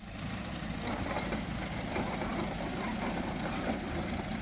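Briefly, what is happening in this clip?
New Holland crawler dozer's diesel engine running with a steady drone, broken by a few abrupt cuts.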